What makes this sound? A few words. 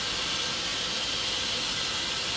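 CNC machine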